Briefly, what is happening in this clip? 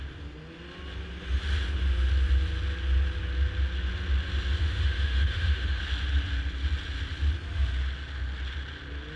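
Yamaha snowmobile engine running while riding along a trail, its pitch rising and falling with the throttle.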